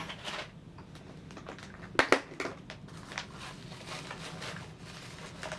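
Small makeup items being handled and moved around on a table: irregular clicks and rustles, with two sharp clicks a little over two seconds in as the loudest.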